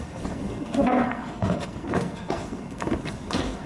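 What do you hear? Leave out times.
A large cardboard toy box being handled and opened: irregular knocks, thumps and scrapes of cardboard as the box is turned and its flaps pulled open.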